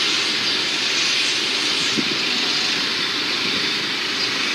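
Steady rushing hiss of a vehicle in motion, heard from on board.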